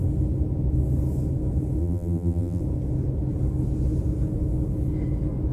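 Steady low rumble and hum inside a parked van, with no distinct events.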